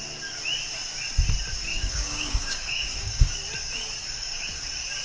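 Night insect chorus: a steady high hum with short chirps repeating several times a second. A few low thumps on the microphone come between about one and a half and three and a half seconds in.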